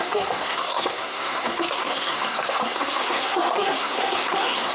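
Irregular light knocks and clicks over a faint hiss: rowboats and wooden oars bumping and clattering at a boat dock.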